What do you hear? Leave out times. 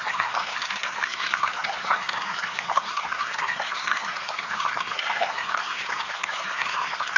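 Steady trickling running water, with a continuous fine crackle and no pauses.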